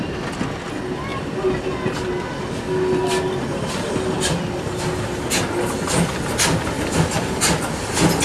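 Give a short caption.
Train of vintage passenger coaches rolling past, wheels clicking over the rail joints with a steady faint squeal on the curve.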